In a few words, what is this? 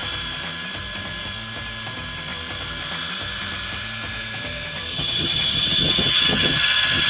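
electric fishing reel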